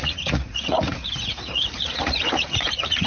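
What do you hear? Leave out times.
Korean native chicken chicks peeping in quick high chirps as they peck at napa cabbage leaves and grain feed.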